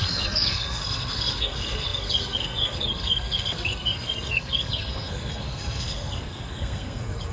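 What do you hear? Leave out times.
Towa-towa finches singing: a steady run of short, quick, high whistled notes, one after another, over a low steady background noise.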